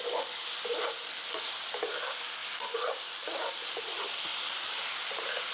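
Chicken and mushrooms sizzling in a mustard pan gravy in a sauté pan, with a metal utensil stirring and scraping through them over and over, roughly one to two strokes a second over the steady sizzle.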